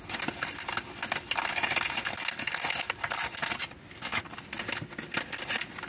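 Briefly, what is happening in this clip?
Clear plastic bag crinkling and crackling as it is handled and doll clothes are slid into it, in quick irregular rustles with a few short pauses.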